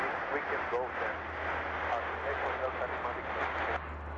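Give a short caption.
Four-engine turboprop C-130 Hercules landing on three engines, its number 2 engine shut down.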